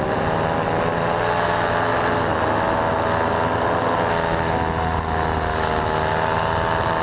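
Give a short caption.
Paramotor engine running steadily under power, its pitch shifting slightly now and then.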